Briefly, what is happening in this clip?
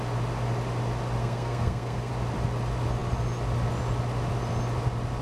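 Rheem central air conditioner's outdoor condensing unit running: a steady low hum under the even rush of its condenser fan.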